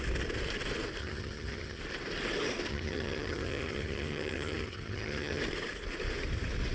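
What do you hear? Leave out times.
Wind buffeting the GoPro's microphone as a skier moves downhill.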